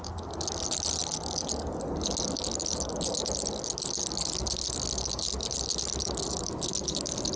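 Hair cracking: a very thin lock of human hair twisted between the fingertips and pulled taut, giving a dense, irregular crackle of fine clicks.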